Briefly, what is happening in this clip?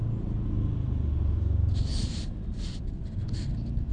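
A low steady rumble.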